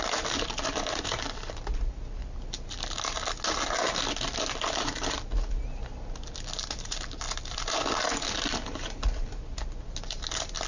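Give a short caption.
Trading-card packs being opened by hand.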